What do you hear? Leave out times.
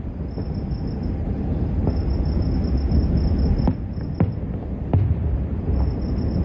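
Distant fireworks finale.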